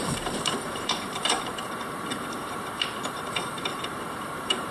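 A handful of faint, irregular light clicks of metal bolts and nuts being handled and threaded by hand while a pressure washer pump is fastened back onto the engine. The clearest clicks come about a second in, at three seconds and near the end.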